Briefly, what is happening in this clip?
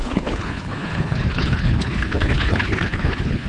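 Mountain bike descending a rocky forest trail at speed: knobbly tyres rolling and crunching over stones and dirt, with the bike rattling and clattering over the bumps. Wind buffets the action-camera microphone with a constant low rumble.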